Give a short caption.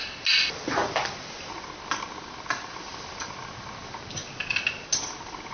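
Light clicks and taps of a screwdriver and fingers on a Kawasaki KVF 300 ATV carburetor.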